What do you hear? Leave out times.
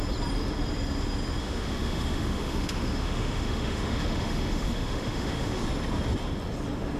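City street noise heard from a moving bicycle: a steady low rumble of traffic and wind on the microphone.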